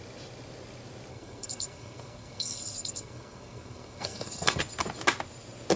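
Calico kitten scrabbling up a fabric couch, its claws scratching and catching on the upholstery in a quick run of sharp scratches and knocks in the second half. Two brief high, fluttering chirps come earlier.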